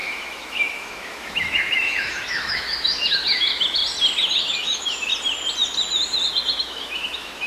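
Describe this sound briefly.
Small birds chirping and singing in fast runs of high, quick notes, coming in bouts with short lulls, over a faint outdoor hiss.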